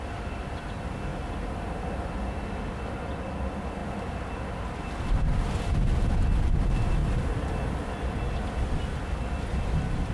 Tongxiao Township, Miaoli County - in the park
Traffic sound, The train runs through
Zoom H2n MS+XY +Spatial audio
Miaoli County, Taiwan, 24 March 2017, 11:53